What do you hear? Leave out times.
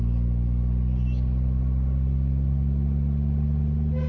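Volkswagen Polo's engine and exhaust heard from inside the cabin, pulling steadily.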